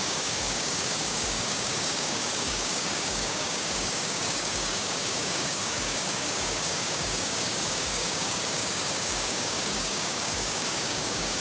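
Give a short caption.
Elephant Falls, a multi-tiered waterfall, rushing steadily: loud, even falling-water noise with no change.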